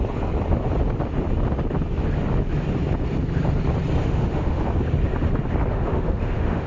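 Heavy, steady wind buffeting on the microphone of a camera riding on a moving vehicle, with a low rumble of engine and road noise underneath.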